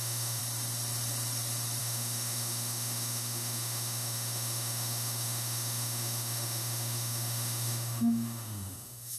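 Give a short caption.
Tormach PCNC 1100 CNC mill engraving copper.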